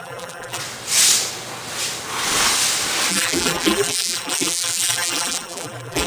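Two grapplers scrambling on a padded mat: bodies and clothing rubbing and sliding, with several thumps on the mat, the loudest about three and a half seconds in and a sharp one near the end.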